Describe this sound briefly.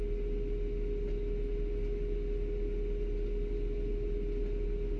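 LINT 41 diesel railcar heard from the driver's cab: a steady low engine rumble with a constant hum as the train slows and stands at a station platform.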